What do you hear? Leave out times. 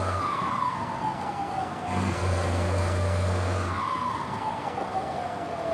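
Mercedes-Benz 1721 bus's turbo-diesel engine fitted with a whistle insert ('pente') in its KKK K27 turbocharger, heard from inside the moving bus.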